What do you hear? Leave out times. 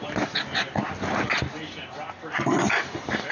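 Small dog growling during play while tugging and mouthing a plush toy, in about four bursts.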